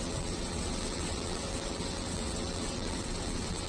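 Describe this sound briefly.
Passenger coaches of an express train rolling past on the rails, a steady, unbroken rumble of wheels on track.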